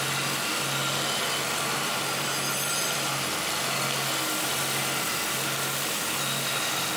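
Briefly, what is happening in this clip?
Homemade belt sander driven by a sewing-machine motor starts up and runs with a knife blade pressed against the abrasive belt: a steady motor hum under loud grinding hiss as scale is cleaned off a freshly hardened blade.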